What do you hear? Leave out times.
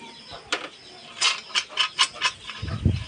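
Short metallic clicks and taps of a steel chaff-cutter blade being handled and seated over its bolts and nuts on the cutter's flywheel.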